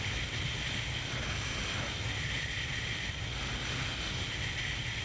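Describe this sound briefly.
Steady wind rush and buffeting on the microphone of an Agusta motorcycle cruising at highway speed, with the engine's even drone underneath.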